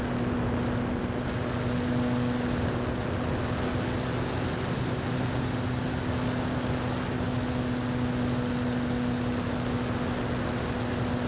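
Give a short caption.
Electric motor and propeller of an Art-Tech radio-controlled Pitts Special model biplane, heard from a camera on board.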